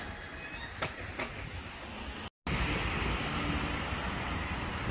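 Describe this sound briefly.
Street traffic.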